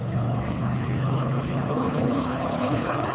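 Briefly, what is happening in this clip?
Box Chevy (Chevrolet Caprice) doing a burnout.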